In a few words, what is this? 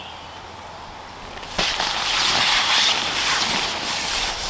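fabric rustling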